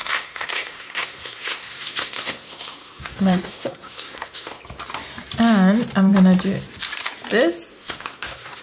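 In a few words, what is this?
paper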